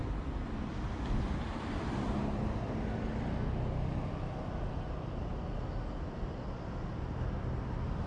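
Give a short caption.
Steady street traffic noise, with car engines running and tyres passing.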